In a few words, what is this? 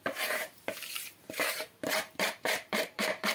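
mixing bowl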